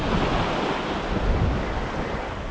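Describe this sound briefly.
Small waves washing up onto a sandy beach in swelling surges, with wind buffeting the microphone.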